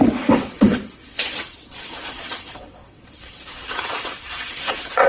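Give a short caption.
Paper and cardboard rustling as small wrapped pieces are lifted from a cardboard box and unwrapped, with light knocks and clinks of hard pieces.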